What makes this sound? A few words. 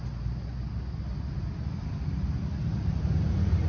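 vehicle engine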